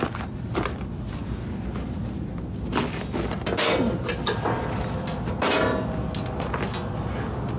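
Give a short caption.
Sheet-metal engine side cowls of a 1969 Allis-Chalmers forklift being unlatched and pulled off: scattered light clicks and rattles.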